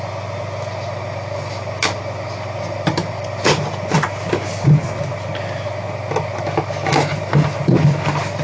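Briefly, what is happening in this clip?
Handling noise on a tabletop: sharp clicks and knocks from hard plastic card holders and a card box being handled and opened.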